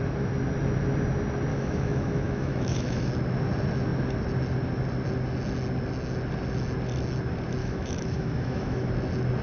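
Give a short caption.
Electric RC model airplane's motor and propeller running steadily in flight, recorded onboard with air rushing over the microphone.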